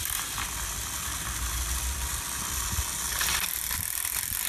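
Motorised toy Thomas engine's small electric motor and plastic gears whirring with a ratchety rattle. A click comes just after the start, and it grows louder and more clattery from about three seconds in as the engine runs along the plastic track.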